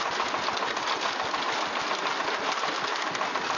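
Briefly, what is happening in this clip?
Concrete mixer drum turning, with a loud, steady, dense clatter of rapid rattling impacts and no let-up.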